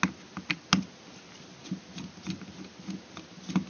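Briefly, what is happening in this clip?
A screwdriver working small screws out of the front diaphragm plate of a Hailea air pump, and the screws being lifted out.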